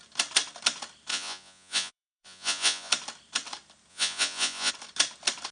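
Typewriter keys striking the paper on the platen in a quick irregular run of sharp clacks, about three or four a second, with a brief break about one and a half seconds in.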